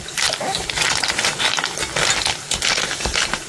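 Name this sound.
clicking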